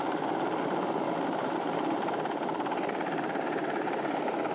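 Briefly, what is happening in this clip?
Sikorsky UH-60A Black Hawk's twin-turbine engines and rotor running with a rapid blade chop.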